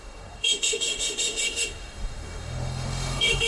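A motor vehicle's horn sounding in a rapid stutter of beeps for just over a second, then an engine rumble growing louder, with a second short burst of stuttering beeps near the end.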